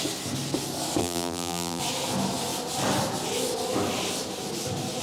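A chalkboard duster wiping chalk off a blackboard in repeated back-and-forth strokes: a faint, rhythmic rubbing swish.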